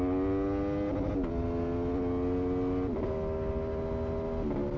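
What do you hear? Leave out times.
Aprilia Tuono V4 motorcycle engine and exhaust heard from the rider's seat.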